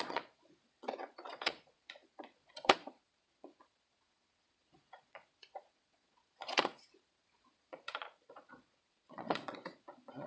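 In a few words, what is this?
sewing machine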